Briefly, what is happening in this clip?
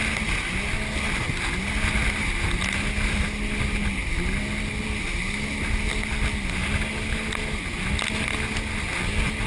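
Wind and water rushing past a banana boat towed at speed by a motorboat.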